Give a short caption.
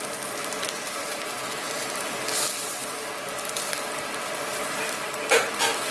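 Pig intestines sizzling on a wire-mesh grill over charcoal, a steady crackling hiss.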